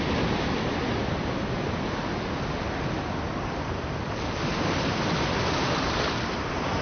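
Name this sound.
ocean waves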